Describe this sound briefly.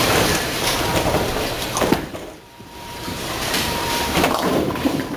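Bowling ball rolling down a wooden lane with a steady rumble.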